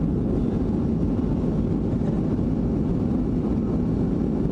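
Steady cabin noise of a Boeing 737-500 climbing after takeoff, heard from inside the cabin over the wing: the low, even drone of its CFM56-3 turbofan engines and the airflow.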